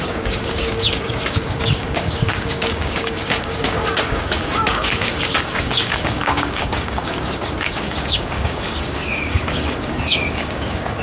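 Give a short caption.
Fledgling Eurasian tree sparrows giving many short, sharp chirps in quick succession, the calls of young birds begging to be fed.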